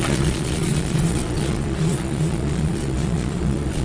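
Paintbrush dabbing and stroking acrylic paint onto a stretched canvas: a run of short scratchy strokes, thickest in the first second or so, over a steady low hum.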